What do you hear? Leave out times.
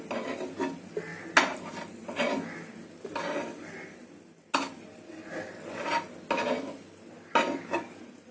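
Steel spoon scraping and clinking on a black flat tawa as pan-fried fish fingers are lifted off one by one and set into a steel plate, in irregular sharp clinks.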